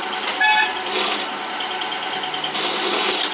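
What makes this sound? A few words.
sewing machine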